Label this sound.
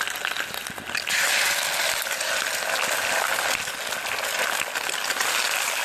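frying bacon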